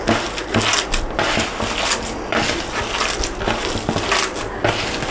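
Hand kneading raw minced beef mixture in a plastic bowl: short, irregular squelches and knocks, roughly two a second.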